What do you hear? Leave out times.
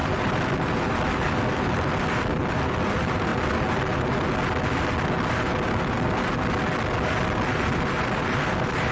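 Wind rushing over the microphone of a motorcycle riding at a steady cruising speed, with the bike's engine running evenly underneath.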